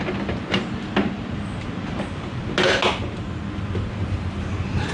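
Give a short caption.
Hard plastic clicking and clacking as a black plastic truck grille is handled and pressed onto a plastic bumper cover, its clips snapping and knocking.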